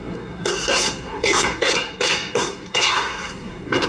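A spoon clinking and scraping against a mixing bowl and a glass baking dish while ground-beef meatloaf mixture is scooped out. About eight sharp clinks come over some three seconds.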